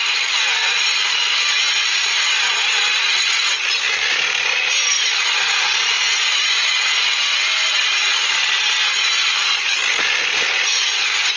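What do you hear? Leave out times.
Bosch handheld circular saw, mounted blade-up in a homemade saw table, running and cutting through a hard log that is turned against the blade. The blade noise is loud and steady, with a few brief dips, and in the last part a steady low hum joins in.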